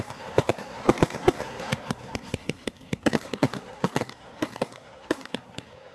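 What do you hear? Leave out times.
A 100-shot angled firework barrage firing in rapid succession: a dense, fast run of launch reports and bursting stars.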